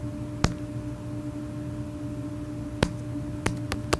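Sharp clicks as digits are tapped into a smartphone's on-screen dialer keypad: one at the start, one just after half a second, then three in quick succession near the end, over a faint steady hum.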